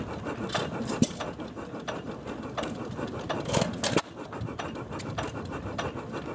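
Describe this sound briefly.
Antique engines running close by, a dense mechanical clatter with occasional sharper knocks, including a Simplicity stationary gas engine with twin flywheels.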